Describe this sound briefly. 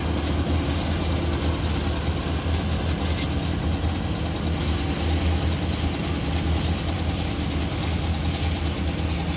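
Kartar 400 Crop Cruiser combine harvester working a crop, its diesel engine and threshing machinery running in a loud, steady drone.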